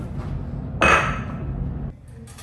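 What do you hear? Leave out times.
Dishes and kitchenware clinking and clattering as they are handled.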